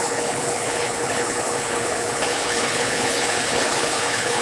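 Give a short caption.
Glassworking lathe torch flames giving a steady rushing hiss, with a faint steady hum under it.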